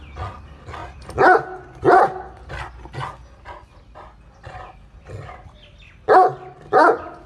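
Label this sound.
dog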